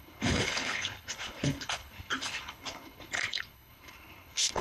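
Rustling and light knocks of kitchen things being handled, then several sharp clicks near the end as milk is poured from a plastic measuring cup into an aluminium mixing bowl.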